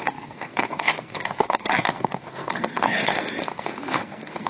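Irregular light clicks and crinkles of a diecast car's plastic blister packaging being handled and pried at by hand.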